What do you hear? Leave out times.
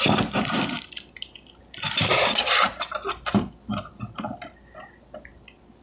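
Hands handling a plastic Transformers toy close to the microphone.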